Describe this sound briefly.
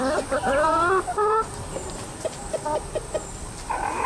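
A flock of backyard hens clucking and calling in quick, overlapping runs, with a few sharp clicks mixed in.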